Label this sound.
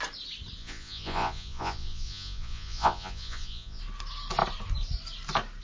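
knife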